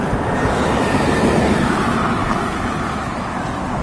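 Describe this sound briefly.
An SUV passing close on the road.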